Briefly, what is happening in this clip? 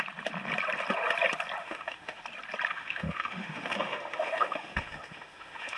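Underwater sound picked up by a camera below the sea surface: a steady crackling, gurgling water noise.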